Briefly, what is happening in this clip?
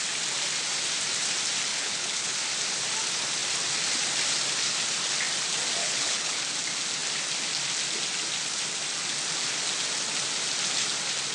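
Heavy rain falling steadily, a dense unbroken hiss of drops on tree leaves and on flooded paved ground.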